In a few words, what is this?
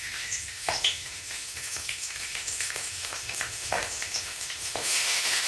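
frying oil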